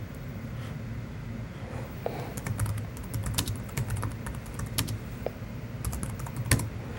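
Typing on a computer keyboard: a quick, uneven run of faint key clicks, with one louder keystroke near the end.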